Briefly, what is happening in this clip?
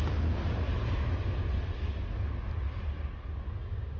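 Boeing 737-800's twin CFM56-7B turbofan engines at takeoff thrust during the takeoff roll.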